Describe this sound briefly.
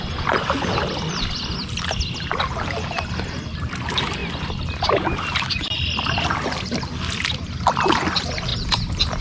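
Kayak paddle dipping and pulling through calm water.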